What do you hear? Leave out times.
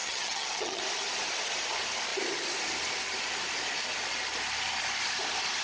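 Bocedi stretch hood pallet-wrapping machine running through its cycle: a steady hiss for most of the time.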